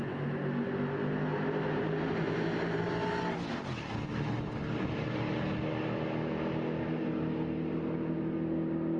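Two Ford Mustang GT race cars' V8 engines passing close by at speed; the engine note drops sharply in pitch as they go past about three and a half seconds in, then runs on steadily as they pull away.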